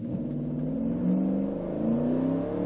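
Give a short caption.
Nissan Titan's 5.6-litre V8 on JBA long-tube headers and a Borla 40944 muffler with a Vibrant Ultra Quiet resonator, heard from inside the cab under hard acceleration.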